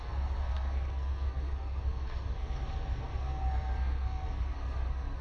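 Steady low rumble of wind on the microphone, with faint lapping and swishing of pool water as a person moves in it.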